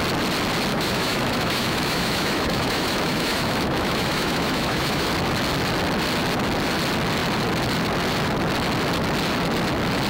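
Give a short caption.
Heavy wind noise on a camera microphone on a racing bicycle moving at about 40 km/h: a loud, steady rushing roar.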